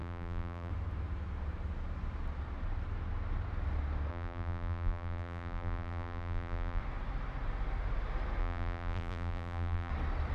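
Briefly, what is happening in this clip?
Street traffic: a steady low rumble of passing vehicles.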